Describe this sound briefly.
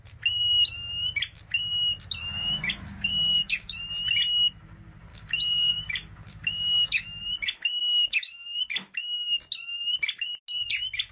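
Ashy tailorbird (prenjak merah) singing.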